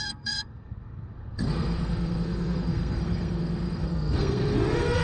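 Two short beeps, then the brushless motors of an FPV quadcopter (T-Motor Velox 2306.5 1950kv on 5.5-inch props) start suddenly about a second in and run at a steady idle whine. About four seconds in their pitch rises and wavers as the throttle comes up.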